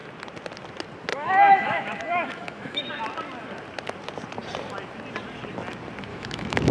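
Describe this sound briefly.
Players' shouts and calls on an outdoor five-a-side football pitch, several short bursts spread across the stretch. Occasional sharp knocks are heard among them.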